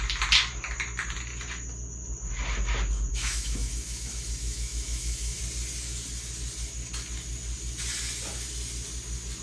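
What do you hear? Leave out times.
Aerosol spray paint can rattled briefly as it is shaken.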